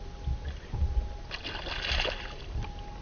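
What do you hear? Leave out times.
Water sloshing and lapping low and steady.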